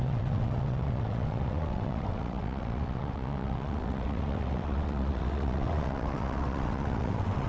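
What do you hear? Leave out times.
Road traffic: cars driving past on a nearby road.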